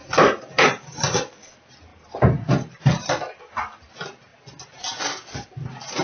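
A cardboard hockey card box being opened and its packs pulled out by hand, making irregular taps, clicks and rustles of cardboard and packs against a glass counter.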